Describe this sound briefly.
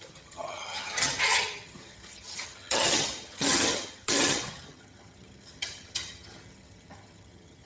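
Metal clanking and clinking as the compressor's flywheel is worked off its shaft and hung on a hoist chain: a string of separate sharp clanks at uneven spacing, some ringing briefly.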